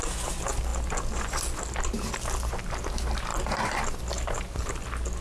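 Close-miked wet chewing and mouth sounds of a person eating spicy steamed scallop, with scattered small clicks and squelches.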